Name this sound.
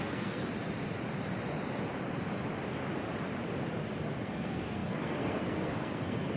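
ocean waves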